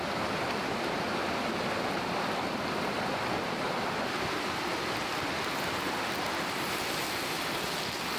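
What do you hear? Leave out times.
Steady rushing water, running evenly throughout with no pauses.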